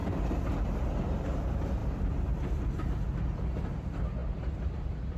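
A light-decorated heritage passenger train running along the track, its wheel noise steadily fading as it moves away.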